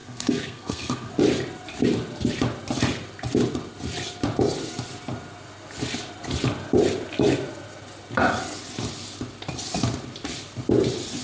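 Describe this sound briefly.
A spatula scraping and knocking against a large metal pot as mixed nuts are stirred through cooking sugar syrup over a gas flame, with a sizzle underneath.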